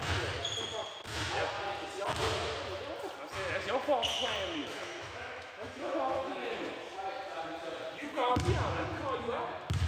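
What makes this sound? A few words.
basketball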